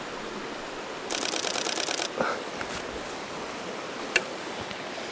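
Nikon D500 shutter firing a continuous burst, about ten frames in a second, followed by a single sharp click near the end, over the steady rush of a river.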